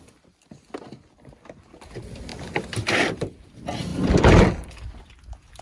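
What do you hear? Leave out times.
Knocks, rustles and thunks of things being handled inside a camper van.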